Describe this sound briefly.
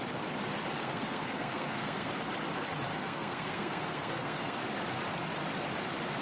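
Steady rush of a flowing stream, an even wash of water noise.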